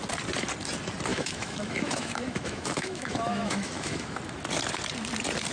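Irregular crunching and crackling clicks of movement on glacier ice, with a faint voice briefly in the middle.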